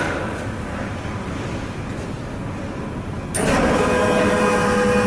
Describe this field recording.
Delivery men unload beers and beers and beers...